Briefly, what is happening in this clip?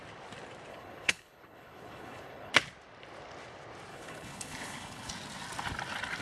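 Gränsfors Scandinavian Forest Axe chopping dead wood.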